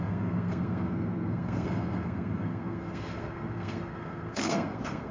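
A single sharp bang on corrugated metal roofing panels about three-quarters of the way through, over a steady low hum.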